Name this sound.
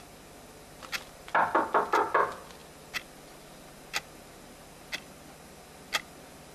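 alarm clock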